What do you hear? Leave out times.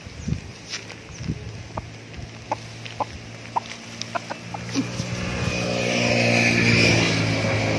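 Chicken clucking in short single clucks.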